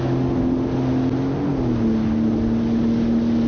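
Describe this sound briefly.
Sea-Doo GTX 170 personal watercraft's Rotax three-cylinder engine running steadily at part throttle.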